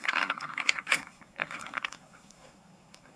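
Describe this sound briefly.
Ratcheting driver with a socket clicking rapidly while a bolt is hand-tightened into a radius rod axle collar.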